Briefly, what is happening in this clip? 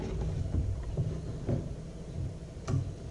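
Scattered light clicks and knocks of hands and a small screwdriver working on the plastic housing of a trap's power head, over a steady low hum.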